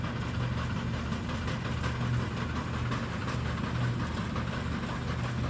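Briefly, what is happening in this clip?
New Holland CX7090 combine harvester running steadily while cutting a standing cereal crop: a constant diesel engine hum mixed with the noise of its header and threshing machinery.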